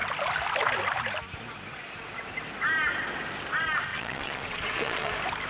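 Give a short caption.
Fresh water splashing and gurgling as it gushes from a rock spring and is directed into a collapsible water bottle.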